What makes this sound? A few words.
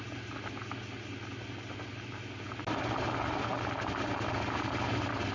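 boiling water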